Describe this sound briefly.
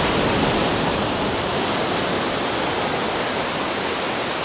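A soft, steady rushing noise with no tone or rhythm.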